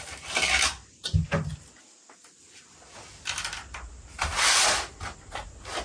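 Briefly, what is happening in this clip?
Irregular rustling, clicks and light knocks of a motherboard being handled in its foam packaging tray and lifted out.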